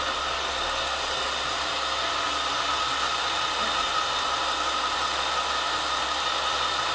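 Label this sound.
diesel railcar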